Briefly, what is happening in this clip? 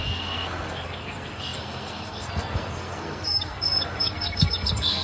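A songbird singing.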